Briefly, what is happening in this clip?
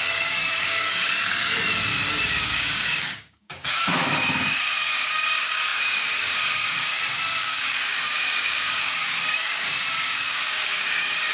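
KIMO 12V cordless drill running at a steady speed with a motor whine, spinning a scrub-brush attachment against a bathtub.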